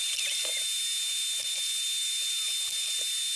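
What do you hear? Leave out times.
Room tone.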